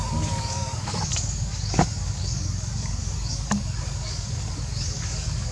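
Forest ambience: a high, rising chirp repeats evenly, a bit under twice a second, over a steady low rumble. Two short sharp clicks stand out, the louder about two seconds in.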